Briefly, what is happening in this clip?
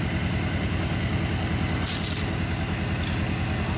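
Tractor engine idling steadily.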